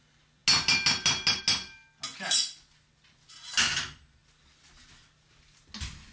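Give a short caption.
Stainless steel saucepan clanking and scraping as cooked rice pilaf is knocked out of it into a bowl.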